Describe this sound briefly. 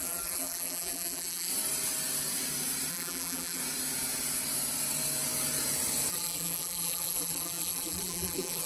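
Steady machine noise from a CO2 laser cutter's support equipment as a job starts: an air compressor and an exhaust fan running, with faint regular blips.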